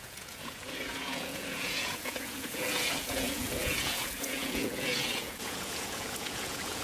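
Curry masala with freshly added tomatoes sizzling in a large karahi, stirred and scraped with a long metal ladle, the sizzle swelling with each stir. From about two-thirds of the way through it settles into a steady bubbling simmer.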